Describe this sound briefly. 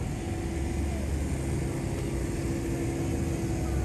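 Steady low hum of vehicle engines in city street traffic, with a constant droning tone running through it.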